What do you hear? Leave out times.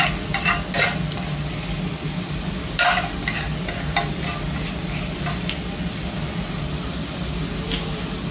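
Whole spices (bay leaves, cinnamon, cloves, cardamom) sizzling in hot ghee and coconut oil in a pot.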